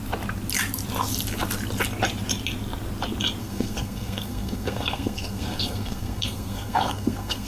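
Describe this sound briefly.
Close-miked chewing of soft round sweets, eaten by hand: wet mouth smacks and sharp clicks at irregular moments, over a steady low hum.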